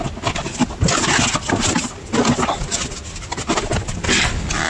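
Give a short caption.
Graphics card packaging being handled by hand.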